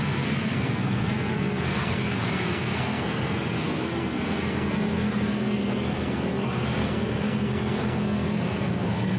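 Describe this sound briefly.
Several dirt-track stock car engines running hard in a race, a continuous loud drone whose pitch rises and falls as cars accelerate and go by.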